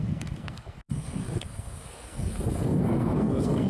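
Wind noise on the microphone, a steady low rush that drops out suddenly for an instant about a second in and then builds into stronger gusts in the second half.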